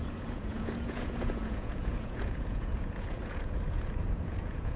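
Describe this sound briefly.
Bicycle riding along: a steady low rumble of wind and tyres with scattered small clicks and rattles from the bike.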